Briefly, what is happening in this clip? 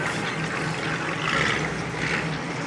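Low, steady V8 rumble of classic cars creeping past at idle.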